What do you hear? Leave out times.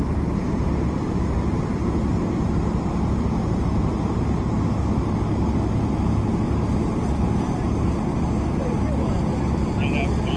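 Idling fire apparatus and ambulances: a steady, loud engine drone that runs without a break.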